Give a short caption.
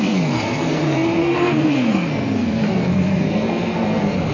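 Autocross racing buggies' engines running hard on the track. The pitch climbs and falls again and again as they accelerate and ease off, with more than one engine heard at once.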